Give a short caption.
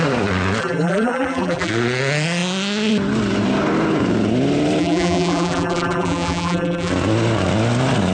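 Rally cars, Mitsubishi Lancer Evolutions among them, driven hard on a gravel stage. The engines rev high and drop over and over through gear changes and lifts. Several passes follow one another, with sudden changes between them.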